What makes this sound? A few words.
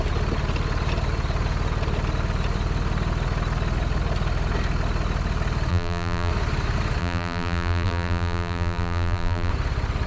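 tractor engine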